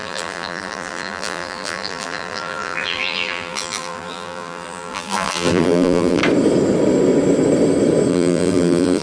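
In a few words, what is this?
frying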